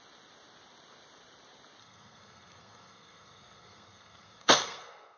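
A single shot from an M1A rifle firing a plastic training round, sharp and loud about three-quarters of the way in, with a short ringing tail. Before it there is a steady hiss.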